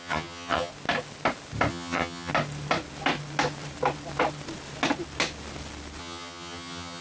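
A basting brush tapped and dabbed repeatedly onto barracuda steaks on a wire mesh grill grate: about fifteen quick, sharp taps at roughly three a second, stopping about five seconds in. A steady low hum runs underneath.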